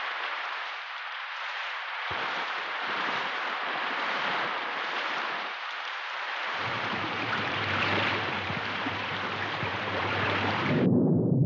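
Storm sound: a steady, loud rush of wind and rain, joined by a low rumble about six and a half seconds in.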